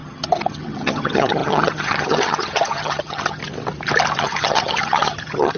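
Muddy water sloshing and splashing in a plastic tub as a plastic toy is swished about in it by hand, in a run of irregular splashes.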